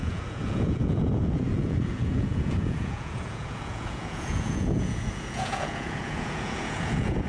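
Singapore Airlines Boeing 787-10's Rolls-Royce Trent 1000 engines running at taxi power: a steady, heavy low rumble, with a faint high whine about halfway through.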